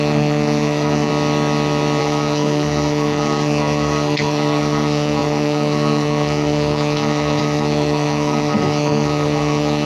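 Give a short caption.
Steady electrical mains hum.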